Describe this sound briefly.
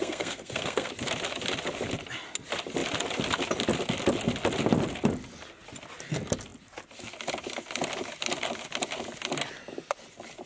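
Stiff black polyethylene well pipe being forced and worked onto a submersible pump's brass barbed adapter.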